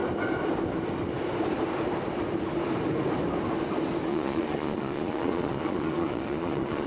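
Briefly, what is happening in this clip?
A Takamatsu-Kotohira Electric Railroad vintage electric train (class 5000 No. 500 with class 1000 No. 120) running at a steady speed, heard from the front of the car. The wheels clatter over the track with scattered clicks over a steady hum.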